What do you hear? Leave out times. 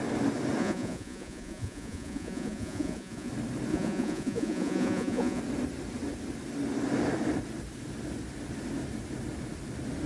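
Steady cockpit noise of a MiG-29 twin-engine jet fighter in flight, engine and airflow together, with a faint hum that comes and goes.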